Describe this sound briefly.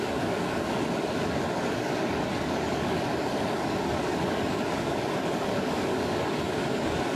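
Waterfall: a loud, steady rush of falling water, unchanging throughout.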